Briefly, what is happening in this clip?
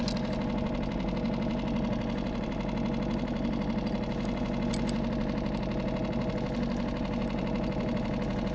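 Small outboard motor on a skiff idling with a steady hum.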